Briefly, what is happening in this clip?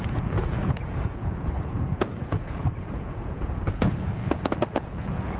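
Fireworks display with aerial shells bursting in rapid, continuous succession: a steady rumble of booms with many sharp cracks on top.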